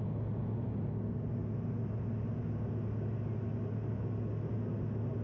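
Steady cabin noise of an airliner in flight: a rushing of air and engines with a steady low hum beneath it.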